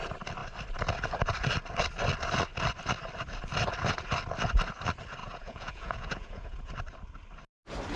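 Handling noise on a body-worn action camera as the wearer clambers over rough rock: irregular knocks, scrapes and rustles over a low rumble. It cuts out briefly about a second before the end.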